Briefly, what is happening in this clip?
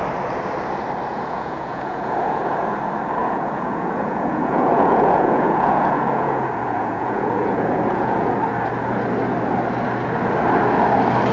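Jet noise from a Boeing T-43A's two Pratt & Whitney JT8D low-bypass turbofans as it climbs out after takeoff.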